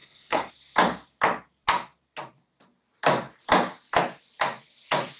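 Hand drum with a skin head struck by hand in a steady beat, about two strokes a second, each stroke sharp with a short ring, with a brief pause in the middle.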